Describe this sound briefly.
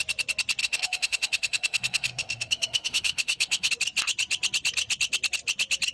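Walang kecek, a green katydid (bush cricket), stridulating in one continuous train of rapid, evenly spaced high-pitched pulses.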